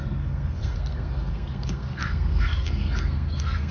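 A bird calling outdoors: a run of about five short calls, roughly two a second, in the second half, over a steady low background rumble.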